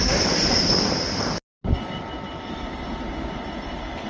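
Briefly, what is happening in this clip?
A train passing on the rails, loud, with a high steady whine over the wheel noise.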